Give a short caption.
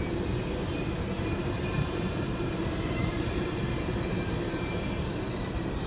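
Intermodal freight train's container cars rolling past at speed: a steady, even noise of wheels on rail.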